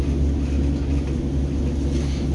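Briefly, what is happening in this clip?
Hamburg U-Bahn DT5 train running, heard from inside the car: a steady rumble with an even low hum and a few faint ticks.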